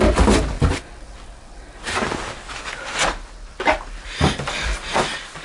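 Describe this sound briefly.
Household items being rummaged through and handled: soft rustling broken by scattered knocks and clicks.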